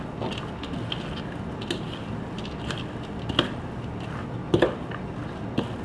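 A spoon tossing a salad of shredded cabbage, diced potato, carrot and shrimp in a bowl: soft rustling with light, irregular clicks of the spoon against the bowl, a few louder ones about three and a half, five and six seconds in.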